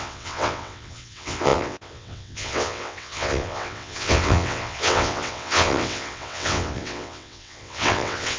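Water splashing in a plastic tub as a baby monkey bounces up and down in it, a splash about once a second.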